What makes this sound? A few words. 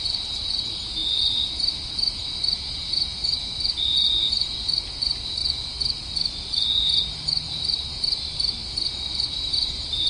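cricket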